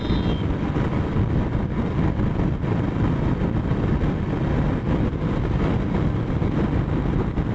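Royal Enfield Classic single-cylinder motorcycle cruising at steady speed, its engine running under a constant rush of wind on the microphone.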